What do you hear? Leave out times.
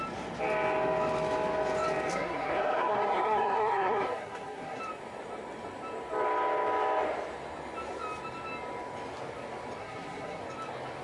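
Commuter train's multi-note air horn sounding about six blasts.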